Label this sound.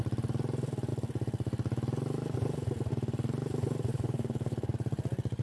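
engine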